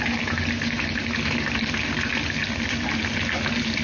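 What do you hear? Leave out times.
Breaded chicken fillets shallow-frying in hot oil in a frying pan.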